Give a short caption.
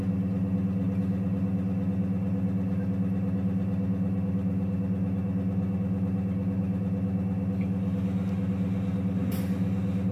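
Biosafety cabinet blower running with a steady low hum.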